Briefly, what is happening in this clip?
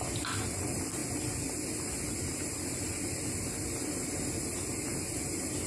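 Chicken and carrots in a milky sauce simmering steadily in a frying pan on a gas stove.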